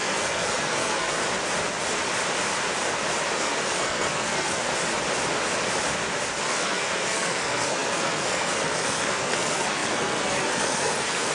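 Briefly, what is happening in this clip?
Lepreau Falls, a wide stepped waterfall, pouring over rock ledges into a pool: a steady rush of falling water.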